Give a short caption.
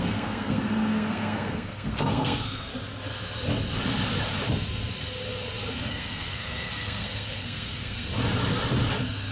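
Mazak five-axis horizontal machining center running with its enclosure flooded by coolant: a steady hiss of spraying coolant over a low machine hum. Short whines come and go as the axes and trunnion table move.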